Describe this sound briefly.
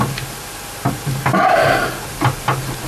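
Scattered small clicks and taps of a screwdriver and fingers working on a DVD/VHS recorder's sheet-metal chassis and DVD drive.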